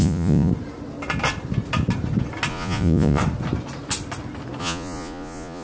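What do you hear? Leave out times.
Irregular light metallic clicks and taps as aluminium window-frame sections and a corner bracket are handled and fitted together by hand, with a screwdriver knocking against the metal.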